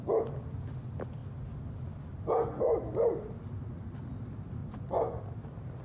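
A dog barking in short, sharp barks: two at the start, then a quick run of three, then one more.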